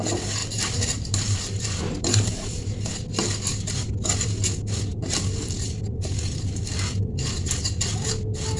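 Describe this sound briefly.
Vermicelli frying in ghee in a metal kadai while a wooden spatula stirs and turns it: repeated scraping and knocking against the pan with a rustling hiss, in stretches with short pauses between them.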